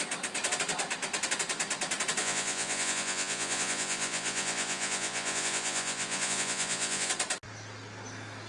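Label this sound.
diesel railcar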